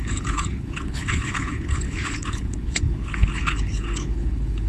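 Fixed-spool spinning reel being wound in to retrieve a hooked fish: irregular scratchy ticking from the reel and line handling over a steady low rumble, with one brief knock about three and a half seconds in.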